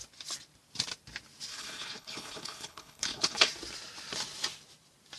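Paper rustling as the pages of an instruction booklet are handled and flipped through, with a few light knocks from handling.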